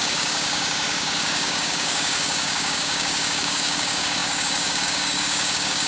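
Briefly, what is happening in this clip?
Large sawmill band saw running steadily, its blade sawing through a very large log. It makes an unchanging drone with several steady hum tones.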